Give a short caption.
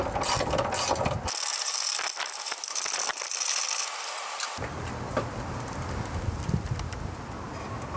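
Socket ratchet wrench clicking in runs as it is worked back and forth, backing out a bolt on the bar across the front of the engine bay.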